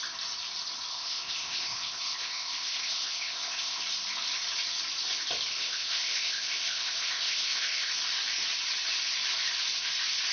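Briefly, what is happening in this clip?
Chicken pieces sizzling in oil in a frying pan, a steady hiss with scattered small crackles.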